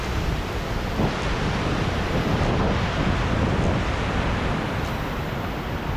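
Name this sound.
rain and water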